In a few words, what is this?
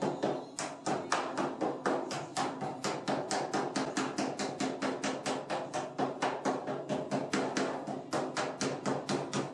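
hammer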